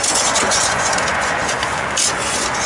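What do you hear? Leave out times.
Refrigeration condensing unit running steadily, the head pressure being held up by a condenser fan cycle control.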